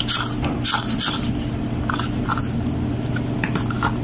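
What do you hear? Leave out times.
Small plastic toy pieces being handled, tapped and clicked together.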